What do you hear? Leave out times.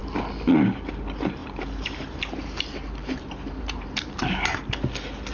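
Close-up eating sounds of chicken curry and rice eaten by hand: wet chewing, biting and mouth clicks, with a steady low hum underneath.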